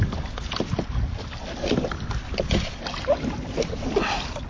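Irregular knocks and clatters of handling on a sit-on-top fishing kayak, the loudest about two seconds in and again shortly after, over a low rumble of wind on the microphone.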